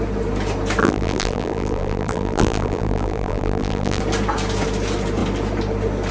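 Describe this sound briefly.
Steady electric hum of running equipment, broken by a few handling knocks and clicks while koi fry are being released from their bags into a tank.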